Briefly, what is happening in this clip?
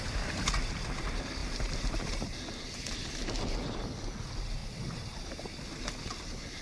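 YT Capra enduro mountain bike descending a dirt trail at speed: tyres rolling over loose dirt with frequent rattles and knocks from the bike over bumps. Wind rumbles on the microphone.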